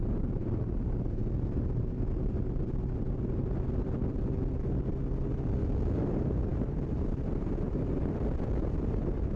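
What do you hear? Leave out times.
Suzuki Hayabusa's inline-four engine running steadily at highway cruising speed, mixed with heavy wind rush on the microphone and a faint drone that slowly sinks in pitch.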